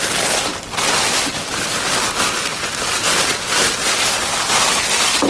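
Tissue paper rustling and crinkling as sheets are handled and moved about on a table, with a brief louder sound near the end.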